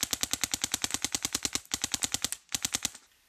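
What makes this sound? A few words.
paintball gun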